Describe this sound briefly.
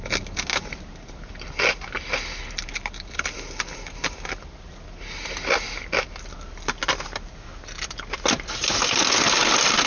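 Close-up chewing of a fried corn dog, with scattered sharp crunchy clicks and mouth sounds.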